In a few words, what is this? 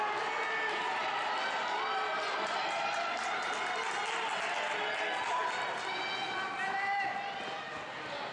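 starting pistol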